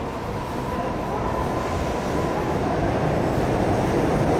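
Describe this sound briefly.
Old Seoul Metro 2000-series resistor-controlled subway train pulling out and accelerating.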